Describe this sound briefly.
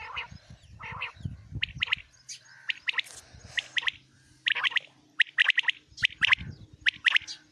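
Common quail calling.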